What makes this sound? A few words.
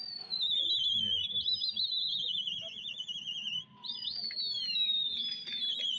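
whistle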